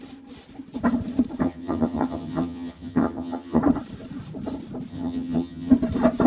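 Plastic branches of a small artificial Christmas tree rustling and crackling in short, irregular scratches as they are bent and fluffed out by hand.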